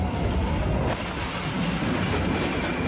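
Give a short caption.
Expedition Everest roller coaster train running along its track: a steady rumble of wheels with rushing air.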